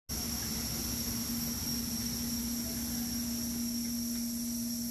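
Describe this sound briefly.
Steady drone and high-pitched whine of a parked airliner and ground equipment on an airport apron, with a low rumble beneath.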